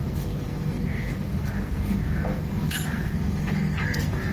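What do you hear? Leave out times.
Birds cawing in short repeated calls over a steady low hum, with scattered sharp clicks and knocks.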